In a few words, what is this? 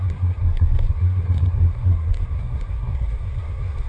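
car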